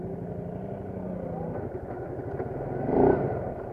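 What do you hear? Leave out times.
Quad bike (ATV) engine running steadily while riding a dirt track, heard from on board the machine.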